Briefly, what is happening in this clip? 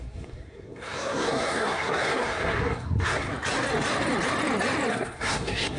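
Electric RC cars running, their motors whining and changing pitch as they speed up and slow down.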